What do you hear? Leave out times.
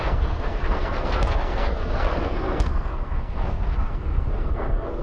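Jet noise from a MiG-17F fighter's Klimov VK-1F turbojet as it makes a pass and climbs away.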